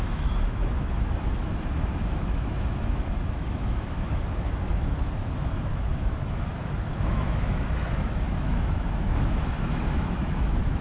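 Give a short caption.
Steady low rumble of city traffic, an even noise with no single engine standing out.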